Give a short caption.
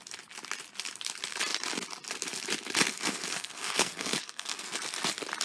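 Clear plastic kit packaging crinkling and rustling as it is handled, a continuous irregular crackle of many small crinkles.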